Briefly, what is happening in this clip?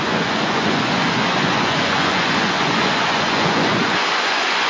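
Heavy tropical downpour falling steadily on dense rainforest foliage, a thick even hiss of rain.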